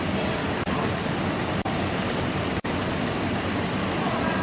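Three-side sticker labeling machine running: a steady mechanical noise from its conveyor and label heads, broken by short sharp dips about once a second.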